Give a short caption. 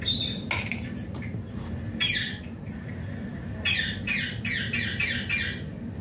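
A parrot squawking in runs of quick, harsh repeated calls.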